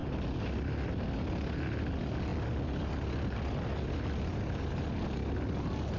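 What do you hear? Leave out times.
A small outrigger racing boat running flat out at steady speed: its engine drones under heavy wind buffeting on the microphone and the rush of spray off the hull.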